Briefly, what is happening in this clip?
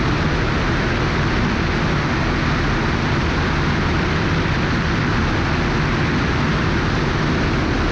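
Cessna 150 in cruise flight, its four-cylinder Continental O-200 engine and propeller droning steadily. Heavy wind rush over the wing-mounted camera runs under the engine.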